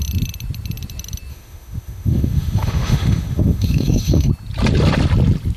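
A hooked fish thrashing and splashing at the water's surface close to a landing net, the splashes growing louder from about halfway through. Twice, briefly, a high fine whirr of a fishing reel being cranked.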